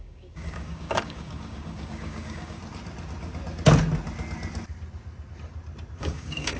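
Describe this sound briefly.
Cab door of a JCB 3DX backhoe loader being swung and shut.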